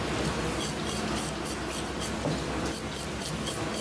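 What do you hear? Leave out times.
Kitchen knife scraping along a flathead fish's skin.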